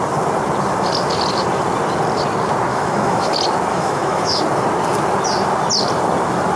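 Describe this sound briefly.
Bumblebees foraging on lavender, a steady low buzzing hum.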